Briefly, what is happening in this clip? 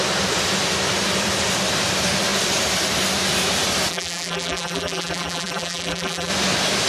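Freight train tank cars rolling past: a steady rumble and hiss of steel wheels on the rails.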